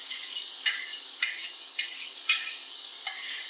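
Oil sizzling steadily in a frying pan of chopped green bell pepper as masala paste is spooned in from a mixer jar, with several short scrapes and taps of the spoon.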